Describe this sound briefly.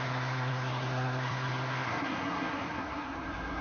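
Diesel truck engine and hydraulic grab crane running steadily under load, a strong even drone with a few faint knocks of bins in the grab.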